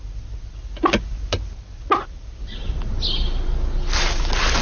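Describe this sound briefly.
Outdoor background ambience.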